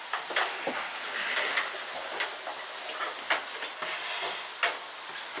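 Scattered clicks and light knocks as a horse float's roof vent hatch is pushed open overhead, with repeated short high chirps throughout.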